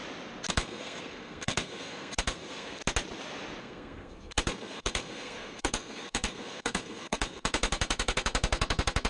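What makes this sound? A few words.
machine gun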